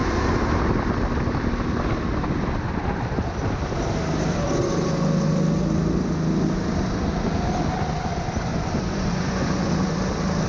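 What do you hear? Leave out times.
Sodi go-kart's engine running at racing speed, heard from on board, its pitch rising and falling as the kart brakes into and accelerates out of corners, over a steady low rumble.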